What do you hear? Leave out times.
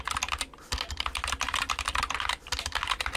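Fast typing on a mechanical keyboard with Gateron Optical Brown tactile switches, spring-swapped and filmed.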